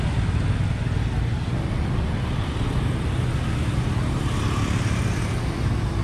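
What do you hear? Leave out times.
Street traffic: motorcycles and minibuses running past on the road, a steady low engine rumble mixed with road noise.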